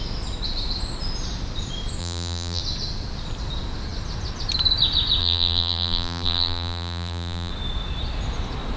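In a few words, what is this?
songbird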